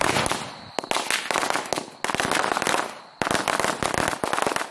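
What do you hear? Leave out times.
Crickets chirping steadily.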